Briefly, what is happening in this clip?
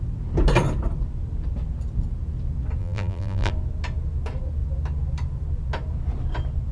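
Hand ratchet wrench clicking in runs as bolts are turned during assembly.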